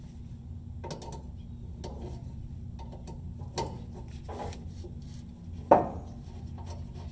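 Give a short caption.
Metal hand tools and parts clinking and knocking as a wrench is worked on the underside of a pickup truck: scattered light clicks.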